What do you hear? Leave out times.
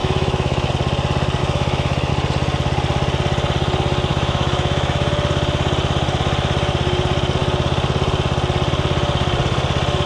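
Mobil K Gepard walk-behind tractor's engine running steadily under load as it pulls rotary star weeders and cultivator tines through potato interrows, with an even, unchanging engine note.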